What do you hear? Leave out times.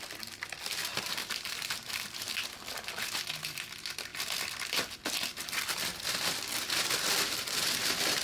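Packaging wrap crinkling and rustling as TV parts are handled and unwrapped.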